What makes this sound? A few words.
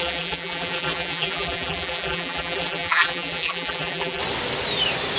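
crow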